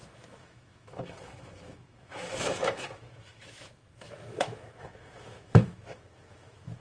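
Handling of a prayer book, with its pages being turned: a papery rustle a couple of seconds in, a few light clicks, and a sharp knock just before six seconds.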